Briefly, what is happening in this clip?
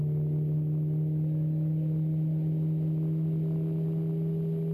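Motorboat engine throttled up hard.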